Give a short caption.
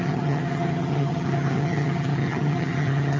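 A train passing with a loud, steady low drone from the locomotive.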